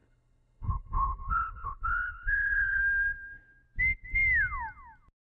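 A short whistled tune: a few short notes climbing to one held note, then ending on two falling glides.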